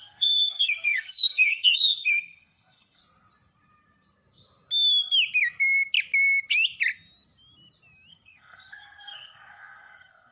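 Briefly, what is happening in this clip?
Oriental magpie-robin singing.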